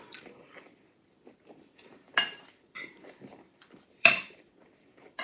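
Metal spoons and forks clinking and scraping against ceramic bowls, a few separate sharp clinks with the loudest about four seconds in.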